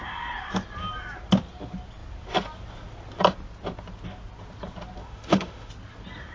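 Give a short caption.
Sharp plastic clicks and knocks at irregular intervals as an aFe cold air intake's filter and plastic housing are pushed and fitted into place by hand.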